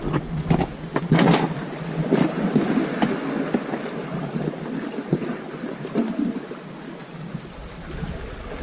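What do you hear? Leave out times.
Steady wind and sea noise on a rocky shoreline.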